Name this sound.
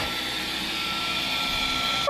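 dog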